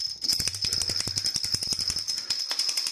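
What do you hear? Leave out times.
Cat toy rattling as it is shaken hard and fast.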